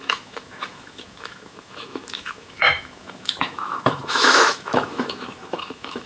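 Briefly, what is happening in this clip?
Close-miked eating: chewing and crunching of black-bean instant noodles and crispy fried pork belly, with a scattering of sharp clicks from wooden chopsticks against a glass sauce bowl and plate.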